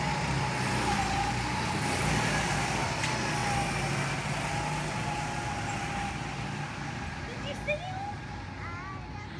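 Small engines of go-karts running as the karts drive along the track, a steady drone with a wavering note, loudest in the first half and fading toward the end.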